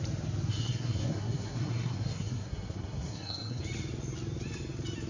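A steady low engine rumble, with a few short high-pitched chirps over it.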